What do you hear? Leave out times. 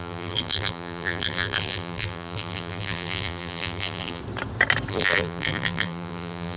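Steel shanks of carbide burrs clinking and tapping against a glass mason jar as they are set into a caustic soda bath. The sharp taps come in three clusters.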